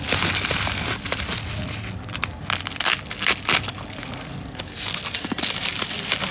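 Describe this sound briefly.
Black plastic courier mailer bag crinkling and crackling as it is handled and torn open around a boxed item.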